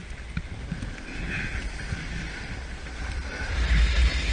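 Snowboard sliding and carving over groomed snow, a steady scraping hiss that grows louder near the end, with wind buffeting the microphone as a low rumble.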